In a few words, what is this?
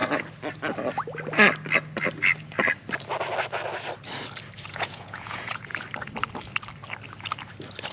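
pig drinking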